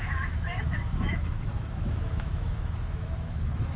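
A steady low rumble of outdoor background noise, with faint short higher-pitched sounds in the first second or so.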